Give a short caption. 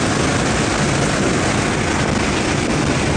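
High-horsepower street car engine at full throttle in a roll race.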